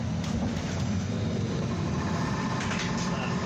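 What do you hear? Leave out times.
Interior of a BKM-321 trolleybus standing at a stop: a steady low hum from the vehicle's onboard equipment.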